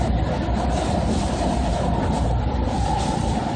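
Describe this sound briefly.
Cabin noise of an E2-series Shinkansen train running: a steady low rumble.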